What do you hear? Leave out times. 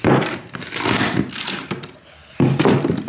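Claw hammer prying wooden carpet tack strip up off a plywood subfloor.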